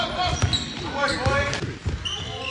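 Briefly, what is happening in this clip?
A basketball bouncing on a gym floor during play: repeated short, sharp bounces under people talking.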